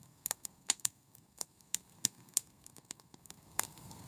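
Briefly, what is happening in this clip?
Log campfire crackling, with many sharp, irregular snaps from the burning wood.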